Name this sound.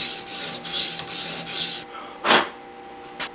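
sharpening stone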